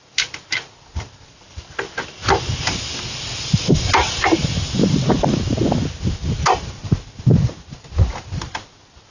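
Hand screwdriver backing out the screws along the top of a plastic front grille: a string of sharp clicks, taps and scrapes of the tool and plastic. A faint steady hiss runs under the middle part.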